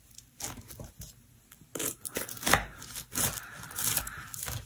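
Metal pie server cutting through a flaky baked pie crust: faint, uneven crackling and crunching of the crust, with one louder crunch a little past halfway.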